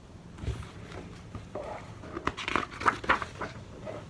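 Paper pages of a large hardcover picture book being turned and handled: a series of short rustles and crinkles, busiest in the second half.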